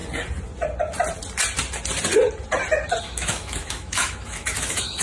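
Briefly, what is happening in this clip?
Paper towel squares stuck to a cat's paws slapping and scuffing on a tile floor as it high-steps and shakes its feet, making a rapid, irregular run of light clicks and rustles. Short bursts of soft laughter come in between.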